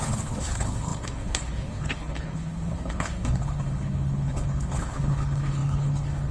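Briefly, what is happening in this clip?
Skatepark sounds: skateboard wheels rolling on concrete and scattered sharp clacks of boards popping and landing.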